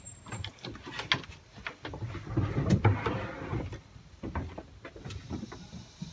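Scattered footsteps, scuffs and light knocks as people move about, irregular and busiest in the middle.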